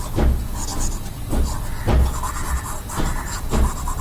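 Stylus strokes on a drawing tablet: a series of short scratches and taps, about two a second and irregular, as working on the screen is rubbed out and rewritten.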